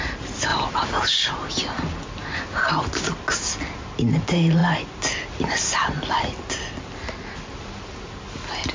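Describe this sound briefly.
A woman whispering in short phrases, with sharp hissing on the consonants.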